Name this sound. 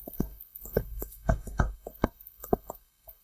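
stylus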